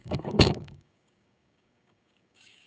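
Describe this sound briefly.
2x4 lumber being handled and set down on sawhorses with several wooden knocks.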